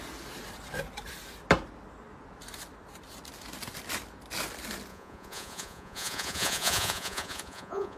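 A cardboard gift box being opened and tissue paper rustling as clothes are unwrapped, with one sharp knock a little under two seconds in. The rustling comes in irregular bursts, strongest late on.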